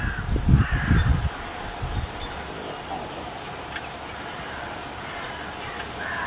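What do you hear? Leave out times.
Mallard ducklings peeping.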